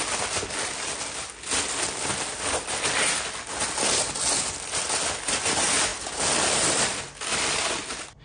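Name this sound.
packaging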